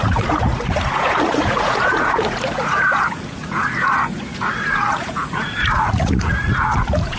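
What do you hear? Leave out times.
Dogs wading and splashing through shallow water.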